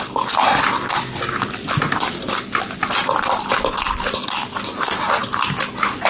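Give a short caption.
Close-miked eating: biting and chewing grilled chicken and shawarma.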